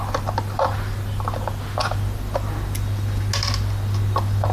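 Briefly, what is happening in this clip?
Small screwdriver clicking and scraping against the rear screws and plastic housing of a clothes iron as the screws are undone.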